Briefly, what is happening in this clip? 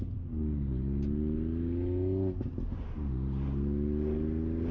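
Ford Fiesta ST MK8's turbocharged 1.5-litre three-cylinder, through a valved Scorpion cat-back exhaust with the GPF deleted, heard from inside the cabin as the car accelerates through the gears.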